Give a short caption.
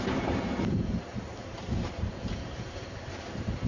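A short goods train of four-wheeled wagons rolling past close by, the wheels clattering over the rail joints.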